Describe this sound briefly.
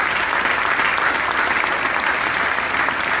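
Large audience applauding: many hands clapping together, steady and even.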